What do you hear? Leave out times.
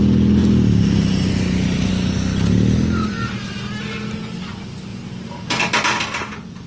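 Motorcycles and a car passing over a railway level crossing, engines running as they go by.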